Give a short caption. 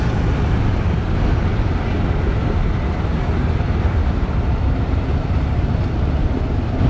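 Steady street traffic noise: a continuous rumble of passing motor vehicles.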